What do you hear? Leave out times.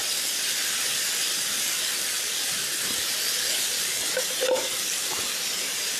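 Venison loin sizzling in a hot stainless-steel frying pan, a steady hiss.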